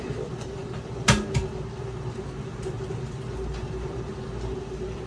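A sharp knock at a kitchen counter about a second in, with a lighter one just after, over a steady hum.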